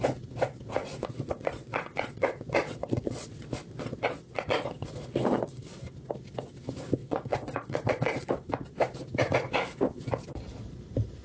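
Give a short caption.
Chef's knife chopping root vegetables on a wooden cutting board.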